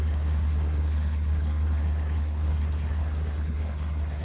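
Sightseeing boat's motor running steadily, heard from on board as a constant low hum with no change in pitch.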